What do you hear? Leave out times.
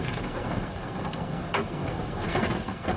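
Scattered clicks and knocks of things being handled and shifted in a sailboat's cabin, over a steady low rumble.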